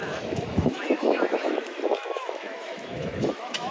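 Indistinct talk of several people nearby, words not clear.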